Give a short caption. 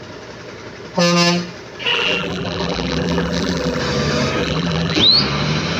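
Heavy truck's diesel engine running under load as the loaded rig works through deep mud.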